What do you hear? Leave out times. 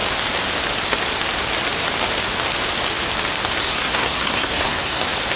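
Steady rain falling on forest leaves: an even hiss made of many small drop hits, with no let-up.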